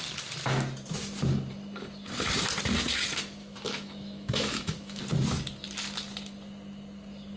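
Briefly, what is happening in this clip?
Cardboard box and plastic wrapping being handled: several bursts of rustling and crinkling with a few knocks.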